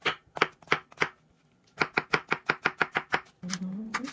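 Knife chopping mushroom and yellow bell pepper on a wooden cutting board: a few separate cuts, a short pause, then a quick run of about six cuts a second. A low steady hum comes in near the end.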